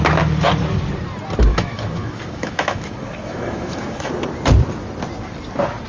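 Scattered sharp clacks and knocks with two heavy thumps, the louder one near the middle, after a low hum that stops about a second in.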